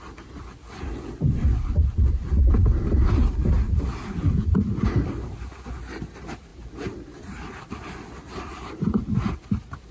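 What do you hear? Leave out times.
Hands moving and brushing fabric baseball caps on a shelf: soft, scattered rustles and scrapes.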